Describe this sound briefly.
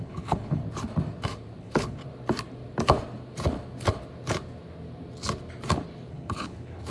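Kitchen knife chopping onion on a wooden cutting board.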